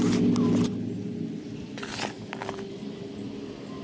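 A steady low drone stops abruptly about a second in. After it, a bare hand rakes through damp leaf-mould worm bedding in a plastic tray, with faint rustles and small scrapes and clicks.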